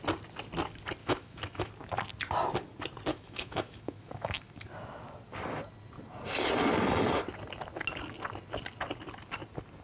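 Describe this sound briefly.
Close-miked eating of black-bean-sauce ramen noodles: continual wet chewing clicks.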